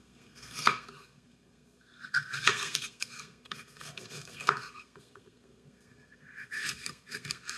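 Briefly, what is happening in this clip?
Kitchen knife cutting bell peppers and beef on a wooden cutting board: irregular sharp knocks of the blade on the board, some in quick runs, with light scraping between them.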